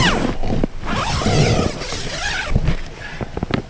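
Tent door zipper pulled open: a quick rising-and-falling zip at the start, then a rustle of tent fabric and a few small clicks.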